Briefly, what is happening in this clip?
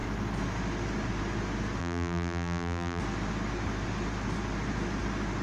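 A 22 kVA Able diesel standby generator running steadily with an even hum. It is running off load: the automatic transfer switch has handed the supply back to mains, and the generator is running on before its automatic shutdown.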